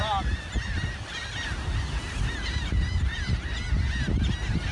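Many birds calling over one another in quick, short chirping notes that rise and fall, over a low rush of wind and surf.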